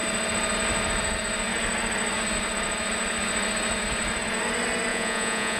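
DJI F550 hexacopter's six electric motors and propellers running steadily in flight, heard up close from a camera mounted on the frame: a constant hum with a thin high whine above it.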